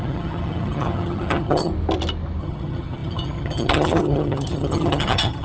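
Steel tie-down chain clinking and rattling as it is handled and hooked, in a cluster about a second in and another near four seconds, over a low steady hum that fades about four seconds in.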